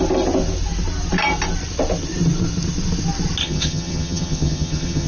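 Hot oil in a kadai sizzling steadily around mustard and cumin seeds tempering in it, with a few sharp pops of the seeds now and then.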